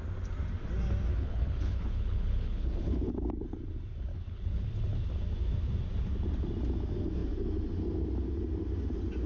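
Steady low rumble of street traffic mixed with wind buffeting the microphone.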